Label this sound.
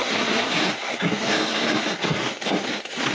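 plastic packaging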